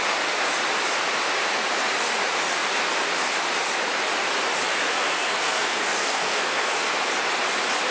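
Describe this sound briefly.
Waterfall water rushing over rock, a steady even rush with no breaks.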